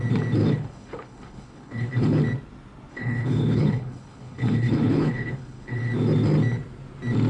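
Stepper motors of a gear-driven gimbal running in short bursts, about six times, each lasting under a second, as the controller drives them to counter the base being moved by hand.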